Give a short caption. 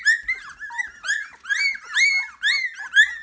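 Two-and-a-half-week-old Lapphund puppies whining and squealing.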